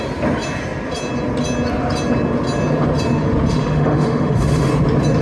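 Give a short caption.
Enoden electric train approaching around a tight street curve, its running growing steadily louder.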